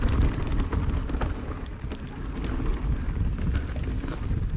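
Mountain bike descending a dirt singletrack at speed: wind rumbling over the camera microphone and tyres rolling on dirt, with frequent clicks and rattles from the bike as it goes over bumps.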